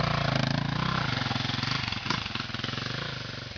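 KTM dual-sport motorcycle engine revving as the bike pulls away, then fading as it rides off up the trail. A single sharp click is heard about halfway through.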